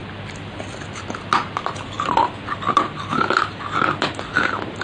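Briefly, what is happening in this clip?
Close-miked eating.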